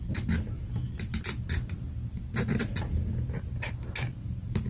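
A thin metal tool scraping the plastic bottom edge of a ZTE Jasper LTE phone's frame in short, quick scratchy strokes, about a dozen in small irregular groups, shaving the plastic.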